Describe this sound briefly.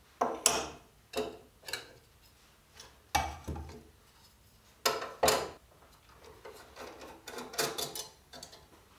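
Cast-iron and steel parts of a Stanley No. 113 compass plane clicking and clunking as it is taken apart by hand, its lever cap, plane iron and chipbreaker lifted off and set down on a wooden workbench. A series of separate sharp knocks and clicks.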